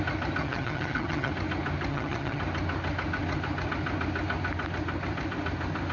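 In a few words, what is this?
combine harvester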